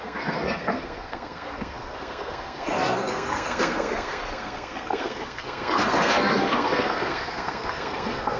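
Small sea waves washing over shoreline rocks: a soft watery wash that swells about two and a half seconds in, again about five and a half seconds in and near the end.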